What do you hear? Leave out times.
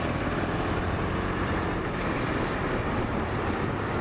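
Riding a KTM Duke 250 motorcycle in city traffic: steady wind and road rush over the bike's microphone with the single-cylinder engine running underneath and other traffic around.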